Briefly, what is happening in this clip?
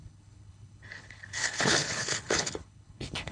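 Tissue paper rustling and crinkling inside a cardboard shoebox as leather sneakers are lifted and handled, in several bursts with pauses between.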